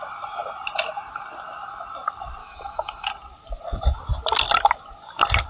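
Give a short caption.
Water sloshing around a waterproof action camera.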